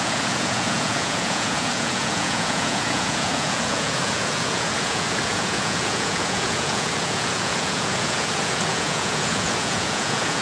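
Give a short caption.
Water of a small concrete canal spilling over a low weir, a steady rushing.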